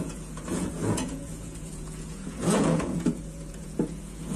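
Roast stuffed chicken sizzling in its pan in a hot oven as the oven rack is drawn out with an oven mitt, with a few short metal scrapes and clunks of the rack and pan, the loudest nearly three seconds in.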